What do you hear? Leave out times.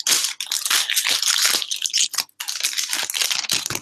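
Plastic wrapper of a Topps Premier Club football card pack being torn open and crinkled by hand, close to the microphone, in uneven crackling rips.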